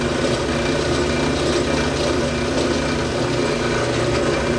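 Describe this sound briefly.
Dust-collection vacuum and drill press running together while a hollow-chisel mortiser plunges into wood.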